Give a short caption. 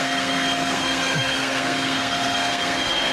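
Stihl BGA 57 battery-powered leaf blower running steadily at full speed, a motor whine over the rush of air.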